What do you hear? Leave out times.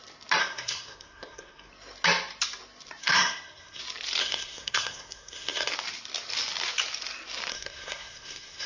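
A man eating pounded yam fufu with black soup and goat meat by hand.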